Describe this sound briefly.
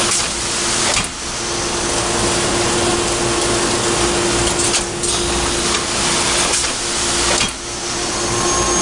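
Factory production-line machinery running with a steady hum and one constant tone.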